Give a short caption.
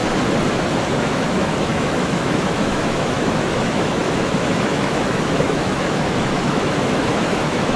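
Jungle river water rushing steadily over rocks.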